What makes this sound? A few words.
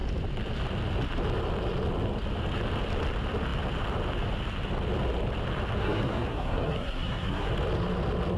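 mountain bike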